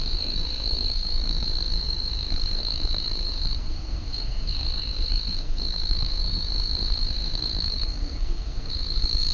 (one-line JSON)
{"date": "2022-04-14 15:45:00", "description": "The sounds of the Holla Bend National Wildlife Refuge\nRecorded with a Zoom H5", "latitude": "35.14", "longitude": "-93.08", "altitude": "104", "timezone": "America/Chicago"}